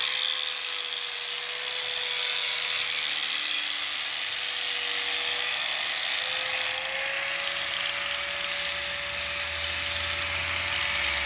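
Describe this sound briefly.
Angle grinder with a buffing pad running steadily against a rosewood board: a constant motor whine over the hiss of the pad on the wood.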